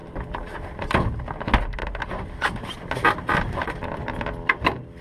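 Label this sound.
cockpit boarding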